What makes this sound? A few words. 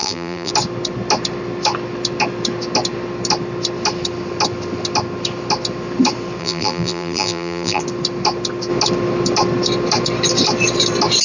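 pocket watch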